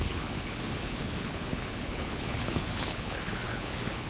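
Steady low rumble of room noise, with faint scratching strokes of a marker drawing on a whiteboard.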